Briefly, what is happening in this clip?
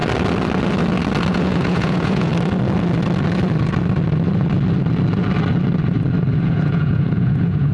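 Vega rocket's P80 solid-fuel first-stage motor burning just after liftoff: a loud, steady noise of exhaust, heaviest in the low range.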